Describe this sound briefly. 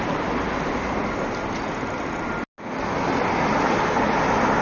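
City street ambience: steady road traffic noise from passing cars and buses.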